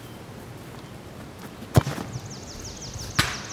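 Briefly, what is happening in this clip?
Knuckleball free kicks.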